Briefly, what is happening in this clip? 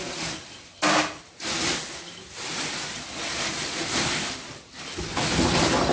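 Clear plastic packing bags rustling and crinkling while a cardboard box is unpacked, with its flaps handled.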